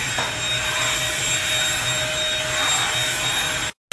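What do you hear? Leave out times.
Blue corded stick vacuum cleaner running steadily with a high whine.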